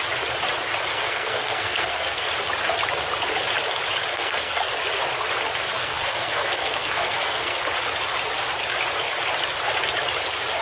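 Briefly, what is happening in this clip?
Steady sound of a flowing stream, water running and trickling without a break, used as the masking bed of a subliminal audio program.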